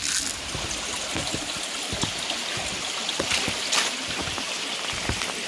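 Small spring-fed stream running steadily, with a few light clicks scattered through it.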